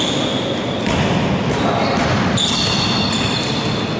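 Basketball game sounds in a reverberant gym: a ball bouncing, sneakers squeaking briefly on the court and players' voices over a steady hubbub.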